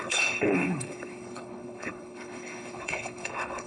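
Metal cutlery being handled at a table: a sharp clink about a third of a second in, followed by a short sound that falls in pitch, then a few lighter clicks, over a steady low hum.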